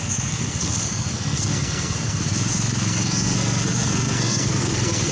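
A motor engine running steadily, a low hum, with short high chirps recurring every half-second or so above it.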